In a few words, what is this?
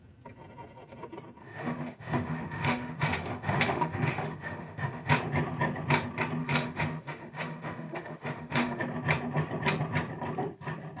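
bark scraping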